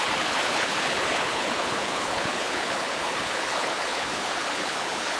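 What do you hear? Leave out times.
Small sea waves breaking and washing up over sand: a steady rush of surf.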